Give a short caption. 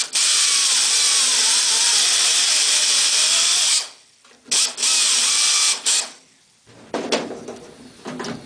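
Hand-held pneumatic drill boring rivet holes through aluminium wing skin and a nut plate strip. It comes in several long steady runs of hiss and whine, with short on-off bursts of the trigger between them.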